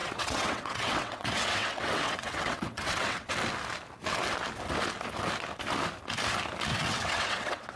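A spoon stirring a dry snack mix of popcorn, pretzels and cereal squares in a disposable aluminium foil pan, in repeated uneven strokes. The foil crinkles and the pieces rustle and scrape against it.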